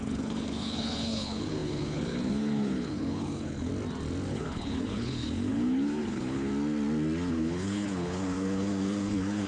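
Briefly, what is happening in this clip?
Dirt bike engine revving up and down while riding singletrack.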